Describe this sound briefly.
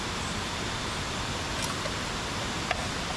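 Steady rushing background noise.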